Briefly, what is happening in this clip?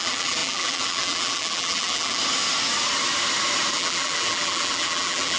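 A blower motor running with a steady, even hiss.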